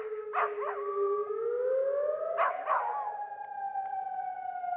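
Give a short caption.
A Pembroke Welsh Corgi howling along in many short repeated calls to a civil defence siren on its monthly test. The siren wails in long cycles.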